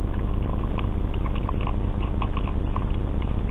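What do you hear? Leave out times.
A marten eating sultanas and peanuts from a bird feeder, with small, irregular clicks and crunches of chewing and nibbling over a steady low hum.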